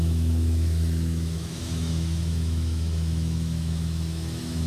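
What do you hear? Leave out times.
Piston engine and propeller of a single-engine light aircraft droning steadily in the cockpit, with a hiss of airflow over it and slight swells and dips in loudness.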